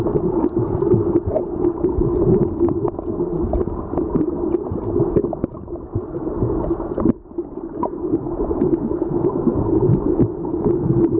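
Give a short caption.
Muffled underwater sound picked up by a camera held below the surface: a steady low hum over sloshing water noise.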